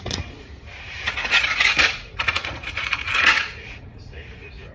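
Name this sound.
power drill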